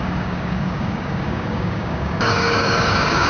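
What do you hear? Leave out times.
Chevy 3500 flatbed dump truck's engine idling steadily.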